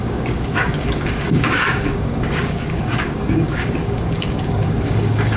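Close-up eating sounds: wet chewing and lip smacks while chopsticks stir and lift sticky black-bean instant noodles (jjajangmyeon) in a bowl. There are scattered short clicks and smacks, with a sharper knock and a louder wet burst about one and a half seconds in.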